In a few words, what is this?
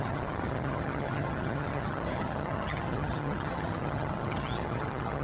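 animal call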